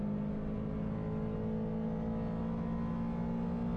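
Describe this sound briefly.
Mini Cup race car engine running hard in a race.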